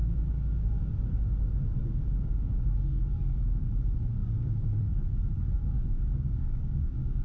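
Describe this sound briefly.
Tram running along its track: a steady low rumble of the wheels on the rails and the running gear.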